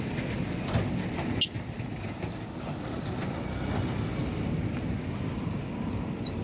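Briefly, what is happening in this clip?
JCB 3DX backhoe loader's diesel engine running steadily under load while the backhoe digs into loose soil.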